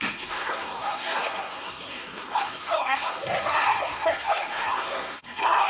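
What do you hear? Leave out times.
People's voices talking, the words not made out, through most of the clip, with a couple of short lulls.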